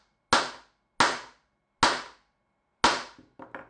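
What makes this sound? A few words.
hammer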